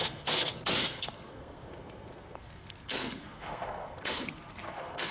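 Gunshots fired singly: four in quick succession in the first second and a half, the last one faint, then three more spaced about a second apart, each crack trailing off with a short echo.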